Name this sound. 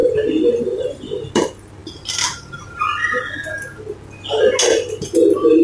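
ladle and pot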